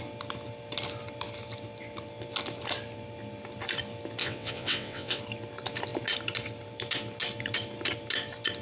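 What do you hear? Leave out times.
Plastic spoon clicking against a plate while rice and chicken are stirred.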